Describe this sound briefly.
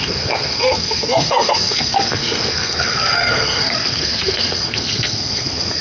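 Steady high-pitched insect drone.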